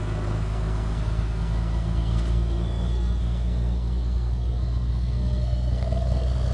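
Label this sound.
diesel engine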